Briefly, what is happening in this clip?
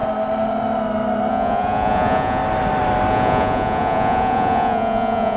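Armattan Rooster FPV quadcopter's 2300 KV brushless motors and 6-inch propellers whining in flight, picked up by its onboard camera.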